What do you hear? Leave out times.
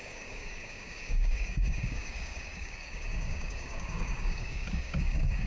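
Night insect chorus of crickets or katydids: a steady high trill.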